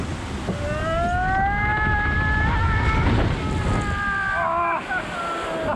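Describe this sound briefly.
Riders screaming and whooping in long, rising cries as a log-flume boat plunges down its chute, over a steady low rush of wind and water.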